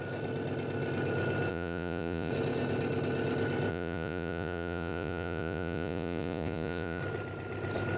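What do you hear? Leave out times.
Honda H22A 2.2-litre DOHC four-cylinder engine idling warm with a new knock sensor fitted, its ignition timing set at about 15 degrees.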